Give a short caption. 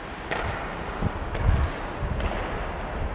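Ice hockey play heard from a skater's body camera: skate blades scraping and carving the ice as a steady rush of noise, with occasional sharp knocks of sticks and puck. Distant players' voices come and go.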